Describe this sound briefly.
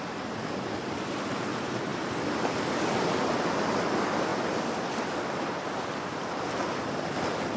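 Ocean surf.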